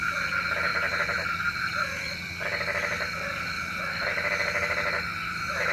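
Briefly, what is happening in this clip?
Frogs croaking.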